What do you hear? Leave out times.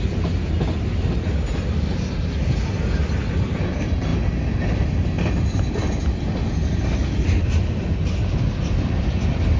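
Norfolk Southern mixed freight train's tank cars and covered hoppers rolling past, their steel wheels on the rails making a steady low rumble.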